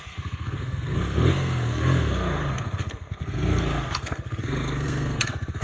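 Honda CRF125 dirt bike's single-cylinder four-stroke engine revving up and down in repeated throttle bursts as the bike climbs over rocks, with a few sharp knocks of the bike on stone.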